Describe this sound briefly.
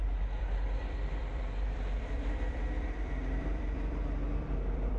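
Military 8x8 heavy-haul trucks loaded with bulldozers on low-bed trailers driving past on a paved road: a steady diesel engine and tyre noise with a deep, constant low rumble.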